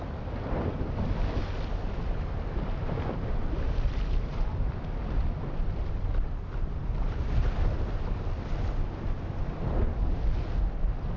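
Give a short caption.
Wind buffeting the microphone over a steady low rumble.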